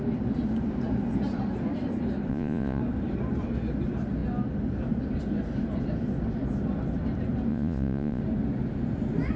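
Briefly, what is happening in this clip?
Tram running along street rails, a steady low rumble heard from inside the car, with indistinct voices in the background.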